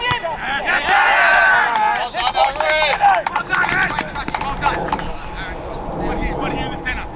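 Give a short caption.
Shouting voices of footballers calling to each other during play, over a steady low rumble.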